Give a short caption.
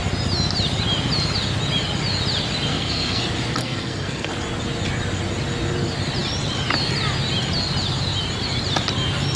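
Outdoor birds chirping and calling continually, many short quick notes that rise and fall, over a steady low rumble.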